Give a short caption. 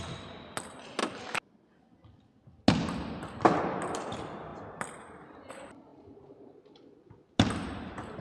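Table tennis ball being struck back and forth between rackets and table in several short rallies, each a quick run of sharp clicks with brief pauses between points. The clicks echo in the hall.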